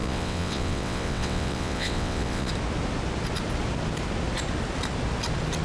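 Hand deburring tool's blade scraping the edges of freshly milled slots in an aluminium dirt-bike piston: light, irregular ticks and scrapes, two or three a second, over a faint steady hum.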